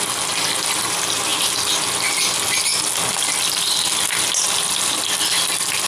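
Tofu strips deep-frying in hot oil in a grill pan, a steady sizzle with scattered crackling pops; the tofu is fried golden brown. The sound breaks off for a moment near the end.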